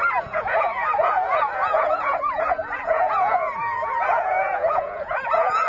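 A chorus of sled dogs yelping, barking and howling together, many overlapping high, wavering calls with no break.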